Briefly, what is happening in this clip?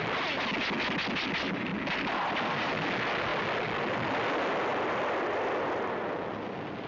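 Newsreel battle soundtrack: continuous artillery fire and shell explosions with gunfire, a dense, unbroken rumble.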